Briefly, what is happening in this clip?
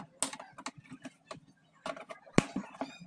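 Plastic cabinet of a Dell LED monitor being prised apart by hand: a long run of irregular clicks, snaps and scrapes as the bezel's clips let go and the plastic shell is handled.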